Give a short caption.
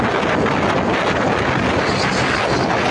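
Steady wind rush over the microphone with the road and engine noise of a motorbike riding at speed.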